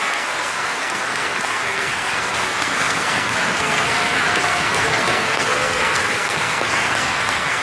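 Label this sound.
audience applause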